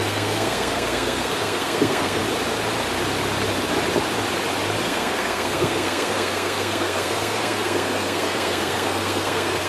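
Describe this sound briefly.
Steady rushing of a creek.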